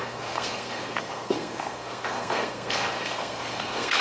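Pages of a book being turned and handled: a string of short paper rustles and light taps.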